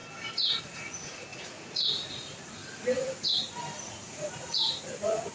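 Short high bird chirps repeating about every second and a half, with a single sharp click just after the start.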